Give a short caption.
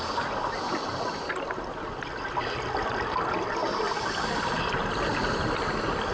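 Scuba breathing through a regulator heard underwater.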